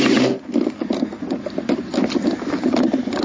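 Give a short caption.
Rustling, scraping and handling noise from a player moving through dry grass and brush with a camera mounted on an airsoft rifle.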